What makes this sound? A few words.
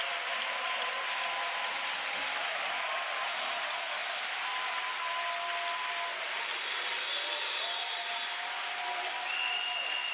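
applause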